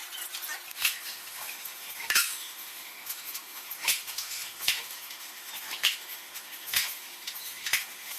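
Metal and plastic dog food bowls set down one after another on a concrete floor, a sharp clack about once a second. A faint steady hum runs underneath.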